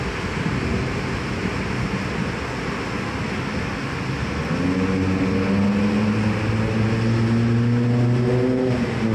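A car engine accelerating along the road, its note growing louder from about halfway, then dipping and climbing in pitch near the end, over a steady hiss of traffic on the wet road.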